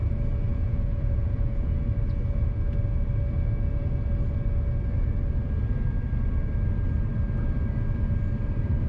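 Claas Lexion 8800TT combine harvester running under load while harvesting, heard from inside its cab: a loud, steady deep rumble with a thin steady whine over it.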